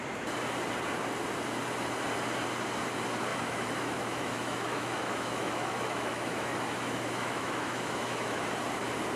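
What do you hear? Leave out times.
Steady background noise of a truck assembly plant floor: an even rush.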